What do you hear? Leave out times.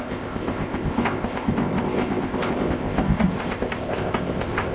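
Stanier 8F steam locomotive 48624 working a goods train past at close range.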